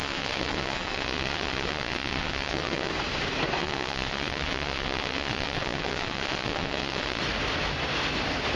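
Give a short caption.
Freight train's boxcars and autorack cars rolling past at steady speed: a continuous rumble of steel wheels on rail with occasional clacks over rail joints.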